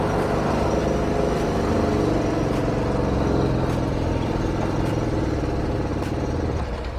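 Small single-cylinder Bajaj motorcycle engine running steadily as the bike pulls up a sloping street, with a slight dip in engine note near the end.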